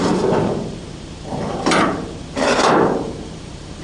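The lid of a commercial dumpster being lifted and swung open: two noisy drags of the lid, then a sharper knock, the loudest sound, about three seconds in.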